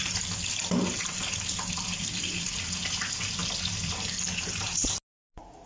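Steady rain, with a sound of running and dripping water. It cuts off suddenly about four and a half seconds in, leaving faint room tone.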